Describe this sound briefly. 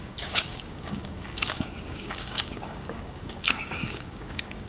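A person eating spicy instant noodles with chopsticks: slurping and chewing big mouthfuls, with irregular wet mouth smacks and clicks.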